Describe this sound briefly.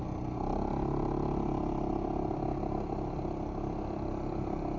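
Yamaha Grizzly 125 quad bike's small single-cylinder four-stroke engine running as it is ridden off road, the engine note rising and falling with the throttle.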